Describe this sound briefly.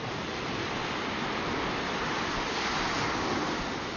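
Small ocean waves breaking and washing up the sand.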